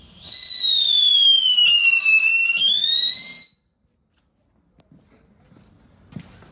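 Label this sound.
firework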